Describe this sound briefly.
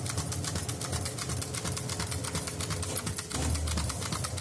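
Sticker printing machine running with a fast, steady clatter of clicks.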